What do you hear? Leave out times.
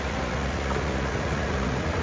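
Heavy diesel earthmoving machinery running steadily with a deep rumble, the level swelling a little now and then.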